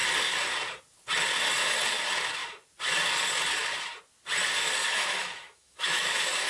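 Small electric mini food chopper pulsed about five times, each burst of motor whir and spinning blade lasting about a second with short pauses between, chopping green peppers into small pieces.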